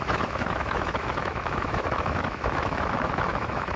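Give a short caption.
Steady wind and road noise of a car driving at speed, with crackling wind gusts hitting the microphone.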